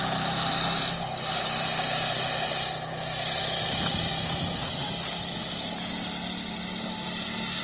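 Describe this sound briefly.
A small dune buggy's engine runs and revs up and down as it is driven across a field.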